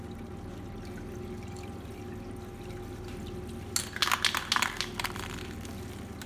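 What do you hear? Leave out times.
Water curtain of a water-wash paint spray booth running steadily.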